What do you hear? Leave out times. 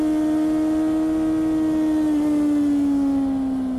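Honda CB650R's inline-four engine heard from the moving motorcycle.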